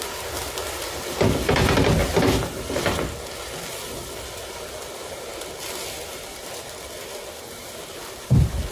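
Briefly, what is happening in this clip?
Banana-and-egg pancake sizzling faintly in butter in a ceramic nonstick frying pan.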